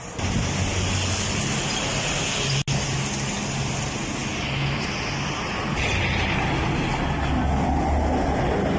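Street traffic: car and motorbike engines running with road noise. It gets louder suddenly about half a second in and breaks off for an instant about two and a half seconds in.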